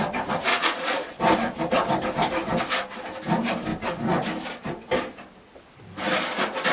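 A tin of canned crab being opened with a can opener: a run of rapid rasping, scraping clicks as the blade works around the lid, a short pause about four and a half seconds in, then one last burst of scraping.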